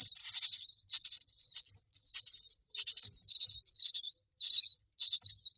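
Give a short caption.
Common myna nestlings begging for food, a chorus of short high-pitched chirps.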